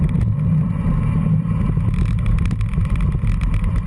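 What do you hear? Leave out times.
Steady wind rumble buffeting the microphone of a camera on a moving racing bicycle, mixed with the crunch and rumble of tyres rolling over a dirt road.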